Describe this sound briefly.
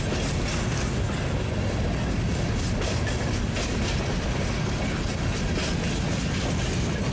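Freight train cars rolling steadily past, steel wheels clicking and clattering on the rails in a continuous stream, with a few brief high wheel squeals.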